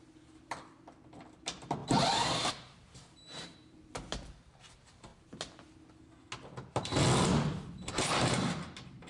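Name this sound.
drill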